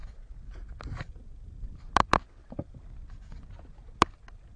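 Steady low wind rumble on the microphone on a small boat at sea, broken by a few sharp clicks and knocks: one about a second in, two close together just after two seconds, and a loud one near the end.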